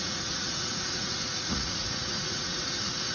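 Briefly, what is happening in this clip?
DMG DMC 1035 ECO CNC vertical mill running its spindle with a small tool at the workpiece: a steady high hiss over a faint steady hum.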